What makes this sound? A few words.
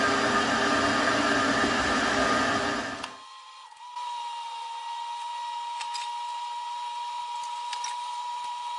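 spray gun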